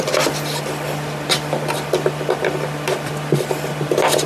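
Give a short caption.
Knife cutting small gold potatoes on a plastic cutting board: irregular knocks and clicks as the blade goes through and hits the board.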